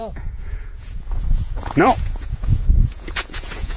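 Footsteps and rustling in dry grass and stony ground, with a low rumble from handling and a few sharp crunches about three and a half seconds in. A man's voice says "No" once, about halfway through.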